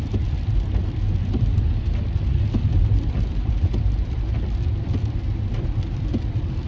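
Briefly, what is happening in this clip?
Car driving on a rain-soaked freeway, heard from inside the cabin: a steady low road and tyre rumble, with rain hitting the windshield as scattered faint ticks.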